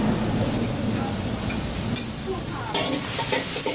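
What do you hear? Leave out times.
Ingredients sizzling in hot oil in a steel wok over a gas burner, with a metal spatula scraping and knocking against the pan.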